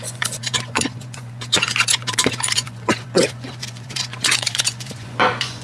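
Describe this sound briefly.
Hand tools clicking and clinking on the metal rocker-arm hardware of a Harley-Davidson Twin Cam cylinder head as the rocker arms are unbolted, in short runs of rapid clicks.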